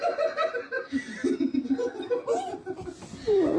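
A woman laughing in quick, choppy bursts. About three and a half seconds in comes a louder, short vocal sound that dips and then rises in pitch.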